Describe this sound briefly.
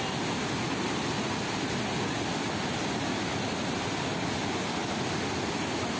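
Loud, steady rush of the Vazhachal waterfall's rapids, white water pouring over a wide run of rock.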